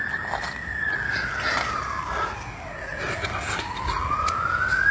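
Emergency-vehicle siren wailing, its pitch sliding slowly up and down, highest about a second in and again near the end.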